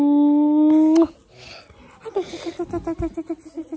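A long, steady hummed 'mmm' that rises slightly in pitch and ends in a smacking kiss just over a second in. After a short pause comes a quick run of short voice pulses, about seven a second, that lasts to the end.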